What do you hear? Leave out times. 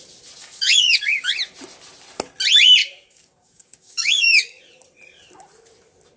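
Young cockatiels calling.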